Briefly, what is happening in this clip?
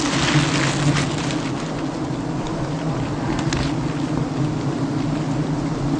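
A swarm of honeybees buzzing steadily around their cut-open nest, their angry drone hanging in the air.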